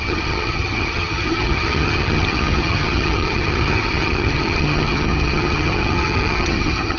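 Stock car's race engine running hard under load, heard from inside the cockpit, mixed with other race cars running close alongside. The driver says this engine is down on power.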